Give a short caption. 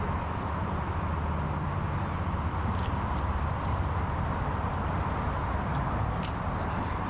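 Steady, low rumble of road traffic.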